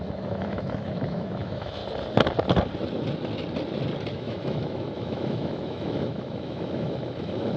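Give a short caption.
A Plarail toy train running on plastic track: its small motor and plastic wheels make a steady rattling rumble, with occasional sharp clicks.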